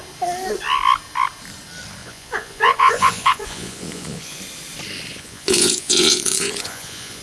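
Northern elephant seals calling in a beach colony: a series of short croaking and grunting calls, the loudest two coming close together about five and a half seconds in.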